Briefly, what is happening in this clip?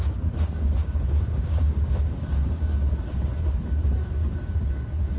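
Freight train of covered hoppers and tank cars rolling past close by: a loud, steady low rumble of steel wheels on rail, with rapid clicks as the wheels cross rail joints, and a thin steady ringing tone above.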